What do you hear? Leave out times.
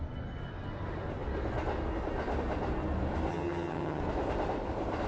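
Train passing: a steady rumble of wheels on rails with the clickety-clack of rail joints.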